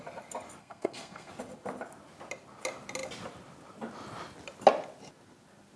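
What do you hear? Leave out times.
Light knocks and scrapes of a Mercury 40 hp four-stroke outboard's lower unit (gearcase) being pushed up by hand into the midsection.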